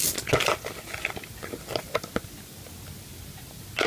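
A hand rummaging among small stones in a plastic bucket. A short rustle of plastic comes first, then scattered clicks of stones knocking together, with a cluster of sharper clicks near the end.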